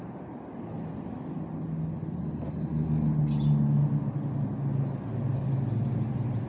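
Engine hum of a passing motor vehicle, swelling to its loudest about three and a half seconds in and then easing off. Faint high chirps sound over it, one near the middle and several near the end.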